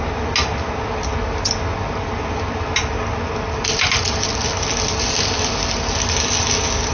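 Sausages sizzling on a non-stick grill pan, with metal tongs clicking against the pan a few times as they are turned. About halfway through the sizzle turns louder and more crackly.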